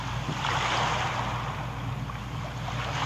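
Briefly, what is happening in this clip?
Ocean surf.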